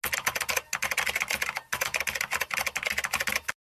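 Fast typing on keys: a dense run of sharp key clicks with a couple of brief pauses, stopping shortly before the end.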